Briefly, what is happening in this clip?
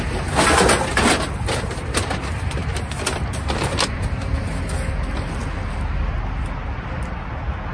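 Rummaging through a dumpster: scattered knocks, clatters and rustles of items being moved, over a low steady hum.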